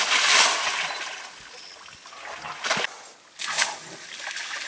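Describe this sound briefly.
Water splashing and trickling in scattered bursts as an African elephant works a muddy puddle with its trunk.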